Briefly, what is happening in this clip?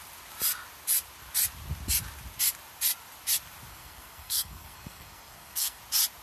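Aerosol can of grey spray paint giving about a dozen short, quick bursts of hiss onto paper.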